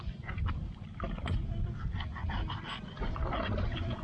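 Knife cutting through raw fish on a wooden board, with scattered short clicks and scrapes, the sharpest about one and a half seconds in, over a constant low rumble.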